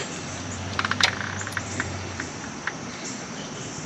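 Scattered light metal clicks as a drum brake hold-down spring and pin are fitted to the shoe, with a sharp click right at the start and a small cluster about a second in. A low steady hum stops about two and a half seconds in.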